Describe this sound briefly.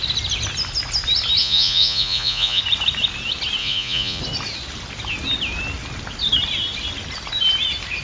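Songbirds singing: many quick, repeated chirping and trilled phrases, overlapping, over a steady hiss.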